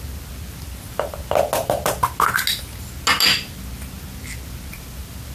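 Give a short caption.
Small plastic clicks and rattles as a corn-shaped plastic toy container is handled and opened.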